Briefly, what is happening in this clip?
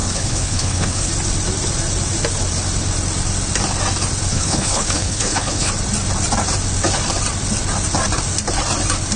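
Metal spoon stirring and scraping vegetables and sauce in an aluminium wok, with a steady sizzle of frying.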